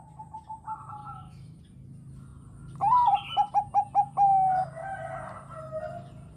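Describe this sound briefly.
Bangkok-type zebra dove (perkutut) cooing.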